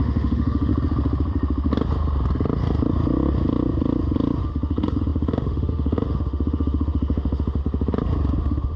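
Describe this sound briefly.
Off-road vehicle engine running steadily while riding a rough trail.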